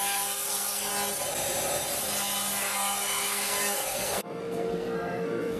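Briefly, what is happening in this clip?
Table saw crosscutting a dry black locust limb.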